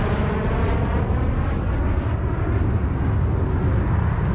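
Fighter jet on final approach with its gear down, its jet engine roaring steadily; the higher hiss thins out over the second half as the jet moves away.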